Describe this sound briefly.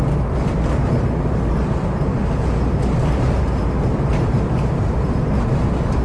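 Tram running along street track: a steady low rumble of wheels on rails, with occasional clicks and knocks.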